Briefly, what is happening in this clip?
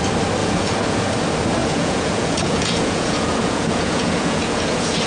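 Steel bicycle spokes ticking and clicking against one another and the hub flange as they are threaded into a hub motor to lace the wheel. The light metallic clicks come irregularly.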